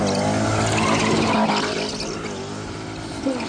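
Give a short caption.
BMW E30 spinning: its engine is held at high revs, rising and falling in pitch over and over, over the steady hiss of the rear tyres spinning against the pavement.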